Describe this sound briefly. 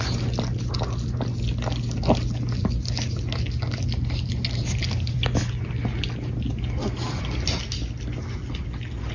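Pomeranian puppies licking and lapping frozen dog ice cream from paper cups: soft, wet mouth sounds and many small clicks, with a few louder clicks among them.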